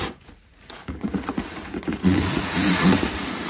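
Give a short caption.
Plastic packaging crinkling, rustling and tearing as a new RC truck is unpacked from its box.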